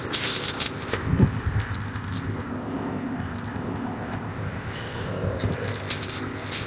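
Steel tape measure rattling and clicking as it is handled and laid across a log's end, in two short clusters, over a steady low hum.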